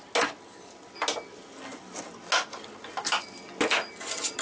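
Clamps being loosened and taken off a workbench: a series of sharp, irregular clicks and knocks as metal clamp bars and plastic handles are worked and set down on wood.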